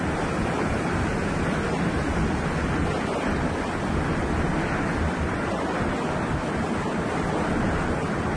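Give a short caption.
Hurricane wind blowing as a loud, steady rush with heavy buffeting on the microphone.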